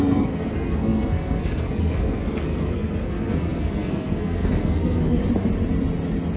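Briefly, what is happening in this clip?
Trolza-5275.06 Optima trolleybus heard from inside while driving: a steady low rumble of the running gear and body, with the electric drive's whine rising and falling as the trolleybus speeds up and slows down.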